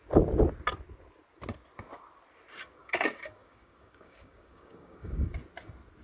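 A steel shovel digging into dry, stony soil: a handful of separate scrapes and thuds of the blade going into the ground, a second or two apart, with a few small clicks of grit and stones.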